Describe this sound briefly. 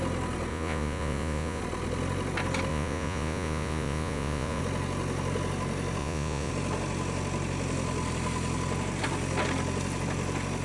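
JCB backhoe loader's diesel engine running steadily, its speed rising and falling several times as it works, with a few short knocks and clatters.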